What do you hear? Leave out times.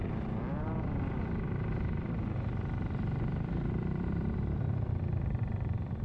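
Mini motorcycle engine running and revving up and down as the bike is ridden, with a steady low rumble under it.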